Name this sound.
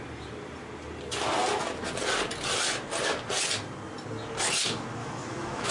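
palette knife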